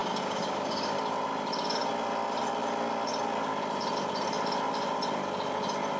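A Losi 5ive-T's Chung Yang 29cc two-stroke gas engine running steadily just after starting, during a break-in heat cycle.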